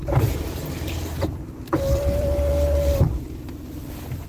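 Vauxhall Corsa D's electric window motor running for just over a second, a steady whine that starts and stops abruptly, over the low rumble of the car's 1.0 three-cylinder A10XEP engine. A few light knocks come before it.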